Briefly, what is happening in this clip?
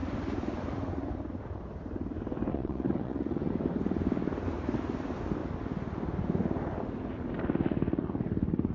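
Small waves breaking and washing up a sandy beach, under a steady low rumble.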